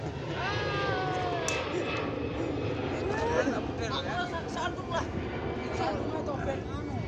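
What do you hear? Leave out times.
A steady low rumble under men's voices. The rumble sounds like a distant engine.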